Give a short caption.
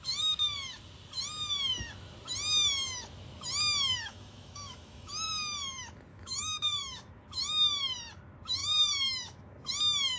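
Recorded kitten crying played from a smartphone.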